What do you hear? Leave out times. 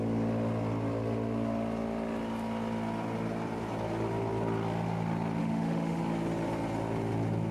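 Industrial wood chipper running. First comes a steady machine drone from the chipper line.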